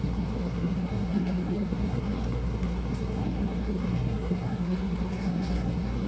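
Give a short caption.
Steady low hum of room noise with a constant faint tone. Over it come a few faint soft clicks and squishes of fried fish being picked apart with the fingers and chewed.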